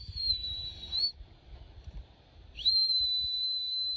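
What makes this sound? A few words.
whistle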